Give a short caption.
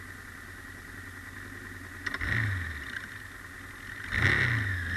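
Honda NT700V Deauville motorcycle's V-twin engine running in city traffic.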